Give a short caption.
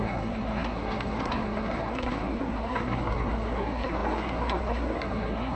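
Engine of an off-road SUV crawling at walking pace.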